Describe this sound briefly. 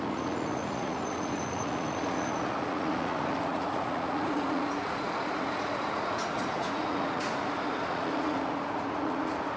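Steady airport apron noise during an airliner pushback: the continuous hum and rush of a pushback tug and idling aircraft auxiliary power units, with one held steady tone, before the main engines are started.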